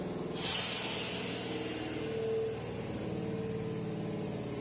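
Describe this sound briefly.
Chichibu Railway electric train pulling away from the platform, its traction motors humming in stepped tones as it gathers speed.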